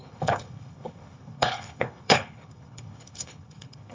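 A few sharp knocks and clinks of garlic cloves and utensils against a glass chopper bowl as ingredients go in, the loudest a little past two seconds in.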